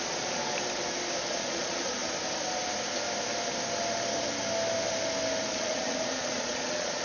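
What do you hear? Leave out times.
Steady running noise inside a Link light rail car as the train travels, with faint whining tones that drift slowly upward.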